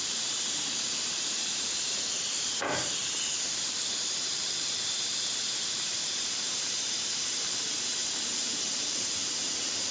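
Steady high hiss in the background, with one sharp knock about two and a half seconds in, as a plastic glue bottle is set down on a steel table saw top.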